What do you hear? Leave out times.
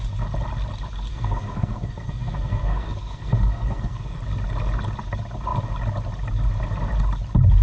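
Kayak under way: water splashing and lapping at the hull and a low wind rumble on the bow-mounted camera's microphone, with a few sharp knocks.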